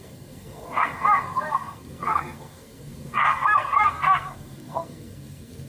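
Small dog yapping in quick runs of high-pitched, rising-and-falling yelps, in a few separate bursts with the loudest run about three seconds in.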